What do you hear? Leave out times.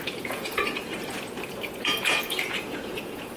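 Wooden chopsticks and a metal spoon clinking and knocking against a large ceramic bowl as ramen noodles are stirred and lifted from the broth, with some dripping of broth.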